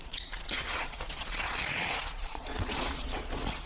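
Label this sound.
ice chewing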